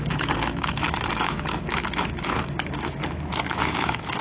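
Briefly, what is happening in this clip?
Plastic toy packaging crinkling, crackling and tearing as it is pulled open by hand, with many sharp crackles.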